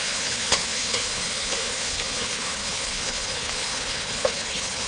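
Catfish fillets sizzling steadily in butter in a frying pan, with about five sharp clicks of a metal slotted spoon against the pan as the fish is moved and broken apart.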